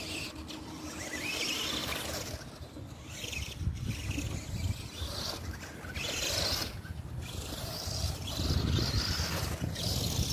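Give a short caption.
Arrma Granite 4x4 RC monster truck driving over grass and dirt: its electric motor whines up and down with the throttle, dropping out briefly a few times when the throttle is let off.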